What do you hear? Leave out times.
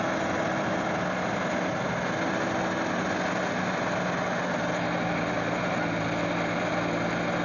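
Diesel engines of a JCB 3DX backhoe loader and a soil-loaded tractor running steadily.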